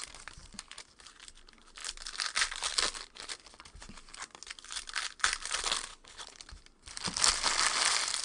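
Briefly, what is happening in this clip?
Foil wrappers of Panini Prizm Football hobby packs being torn open and crinkled by hand, in several separate bursts of tearing and crinkling with quieter handling between them.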